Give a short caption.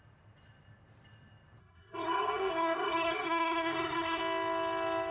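EMD SW900 switcher locomotive sounding its air horn.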